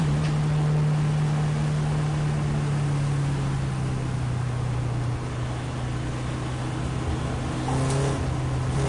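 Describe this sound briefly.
BMW Compact race car's engine heard from inside the cabin, pulling at low speed.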